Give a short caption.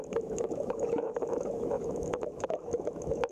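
Underwater sound picked up by a camera in its waterproof housing on a coral reef: a steady, muffled drone with a constant crackle of small clicks.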